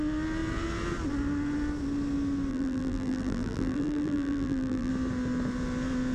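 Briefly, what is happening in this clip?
Suzuki Bandit 600's inline-four engine and exhaust, heard from the rider's seat over wind rush, accelerating.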